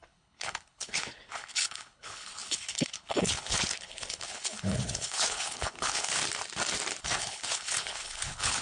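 Plastic packaging crinkling and rustling with some tearing as a fishing lure is unwrapped: a few scattered crackles at first, then steady crinkling from about three seconds in.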